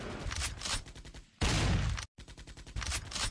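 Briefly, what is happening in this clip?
Gunfire: a loud opening blast.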